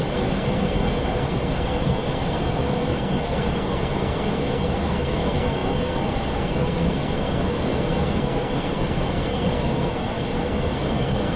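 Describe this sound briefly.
Commander Angel 52-inch ceiling fan running steadily: a constant motor hum with a steady mid-pitched tone under the whoosh of the blades.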